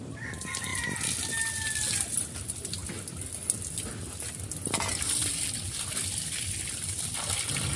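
Water pouring from a pipe and splashing onto a concrete floor and a steel plate as fish pieces are rinsed by hand. The splashing grows louder about four and a half seconds in.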